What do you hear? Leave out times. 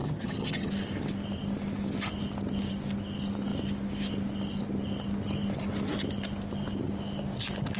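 A mother cat purring steadily while her newborn kittens nurse.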